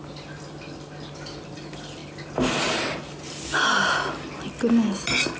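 Metal spoon clinking against a ceramic soup bowl twice while eating, with a breathy exhale and a brief hummed 'mm' from the eater between the clinks. A faint steady hum sits underneath.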